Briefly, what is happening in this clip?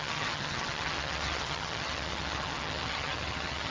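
A tricycle's motorcycle engine running with a fast, even pulse as it rides a rough dirt track.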